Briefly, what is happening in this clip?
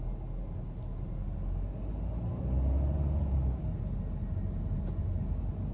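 Car interior noise while driving.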